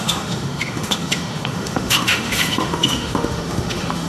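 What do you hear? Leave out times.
Tennis rally on a hard court: sharp racket strikes on the ball, footsteps and brief shoe squeaks.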